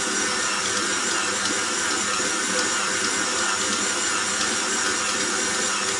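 KitchenAid stand mixer running steadily, its motor humming as it kneads dough in the steel bowl.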